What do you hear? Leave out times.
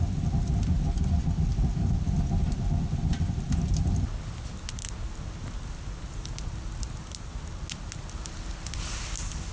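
Wood campfire crackling, with scattered sharp pops.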